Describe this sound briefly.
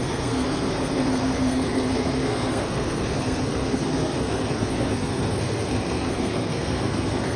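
Steady, loud din of many weather-strip production machines running together, a dense mechanical hum with no single beat standing out.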